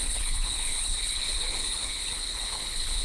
東源國家重要濕地, Mudan Township - Beside the wetland
Beside the wetland, Traffic sound, Birds sound, There is construction sound in the distance, Frog croak, Dog barking